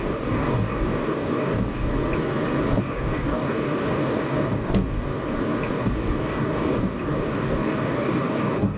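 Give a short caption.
Muffled booms of fireworks shells bursting, heard through a car's closed windows as scattered dull thumps over the steady low hum of the car idling.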